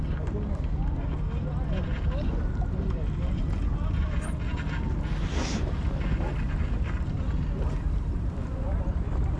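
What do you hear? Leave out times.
Wind buffeting the microphone with a steady low rumble.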